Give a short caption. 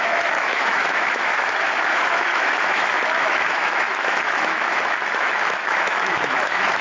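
Audience applauding steadily, with some voices mixed in.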